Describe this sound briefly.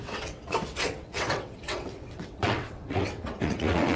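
Irregular metallic clanks and knocks from scrap parts of an air-conditioner condenser being handled and set down, some ringing briefly.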